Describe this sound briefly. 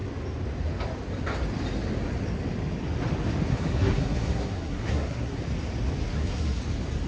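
CN intermodal freight train's cars rolling past.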